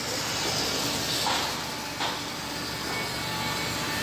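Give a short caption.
CNC contour saw's narrow blade cutting through a clamped stack of timber boards as the feed carriage moves the stack, a steady saw-and-machine noise.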